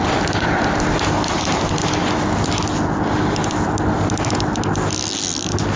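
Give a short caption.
Fly reel's click-and-pawl ratchet clicking in bursts as a hooked trout is played.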